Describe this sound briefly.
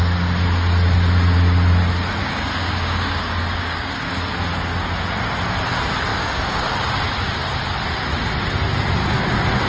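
Car traffic on a wet road, with a steady hiss of tyres on the wet pavement.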